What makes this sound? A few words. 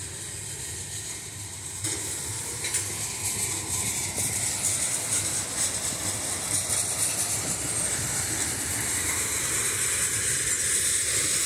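freight train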